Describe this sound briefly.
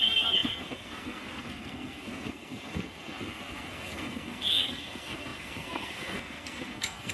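Steady low rumble of road traffic with wind buffeting the microphone.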